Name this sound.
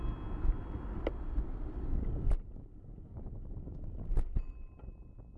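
bicycle bell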